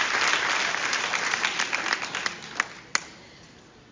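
Audience applauding, the clapping thinning out and dying away with a few last claps about three seconds in.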